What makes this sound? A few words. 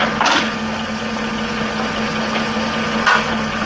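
car door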